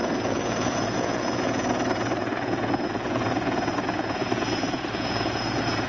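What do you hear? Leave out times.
Erickson S-64 Air-Crane heavy-lift helicopter hovering low as it comes in to land. The big rotor beats rapidly and steadily over a constant high turbine whine.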